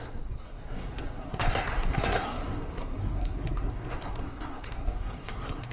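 A bunch of keys jangling and clicking against a door lock as a key is fitted, in scattered bursts, the busiest about two seconds in, over a steady low hum.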